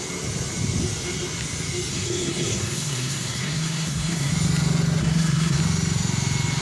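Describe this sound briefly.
Small motorcycle engines running on the road.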